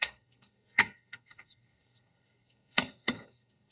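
Hard plastic clicks and taps as the plastic base of a Honeywell CT30A thermostat is handled and fitted against its wall plate: a click just after the start, a sharper one about a second in with a few faint ticks after it, and two more close together near the end.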